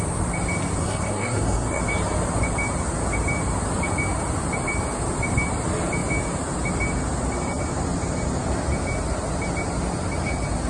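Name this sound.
outdoor ambience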